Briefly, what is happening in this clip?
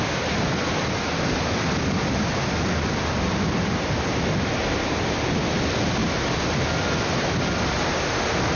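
Ocean surf breaking and washing up onto a sand beach in a continuous rush of noise.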